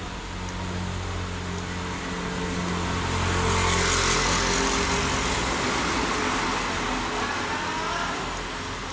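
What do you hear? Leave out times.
Street traffic.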